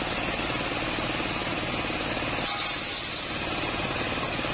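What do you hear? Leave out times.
Engine-driven table saw, a large circular blade ripping coconut palm wood lengthwise, with a sharp blade cutting easily.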